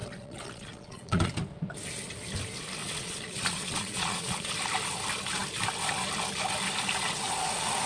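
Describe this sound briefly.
Kitchen tap running into a bowl of shredded balloon flower root in a stainless steel sink while hands swish the strips. There are two splashes first.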